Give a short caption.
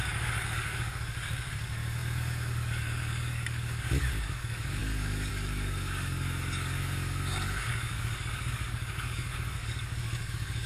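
Honda CBR1100XX Super Blackbird's inline-four engine running at low road speed, its pitch rising and falling with the throttle.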